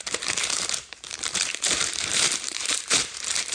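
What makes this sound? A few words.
plastic bag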